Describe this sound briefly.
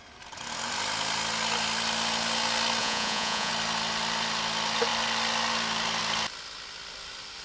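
A handheld electric power tool running at full speed.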